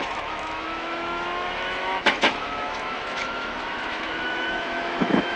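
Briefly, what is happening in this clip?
Competition car's engine, heard from inside the cabin, revving hard through the gears on a hillclimb run: its pitch climbs, drops at each gear change and lifts again for the corners.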